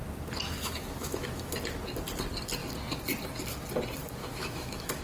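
A person biting into and chewing a mouthful of fried chicken sandwich, close to the microphone: soft, irregular crunches and wet mouth clicks.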